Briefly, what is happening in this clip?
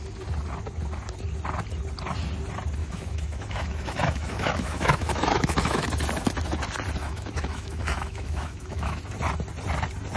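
Hoofbeats of a horse cantering on sandy ground, an irregular run of thuds over a steady low rumble.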